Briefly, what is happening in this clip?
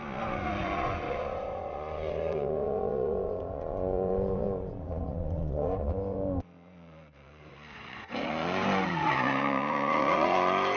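Ford Shelby GT350R's 5.2-litre flat-plane-crank V8 driven hard on a track, revving up and dropping back with each gear change, heard mostly from inside the cabin.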